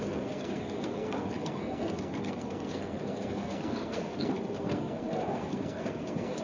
Antwerpen, Belgique - Linkeroever ferry
The Linkeroever ferry, crossing the Schelde river. The boat is arriving, people go out and in essentially with bicycles, and the boat is leaving.
Antwerpen, Belgium, 4 August 2018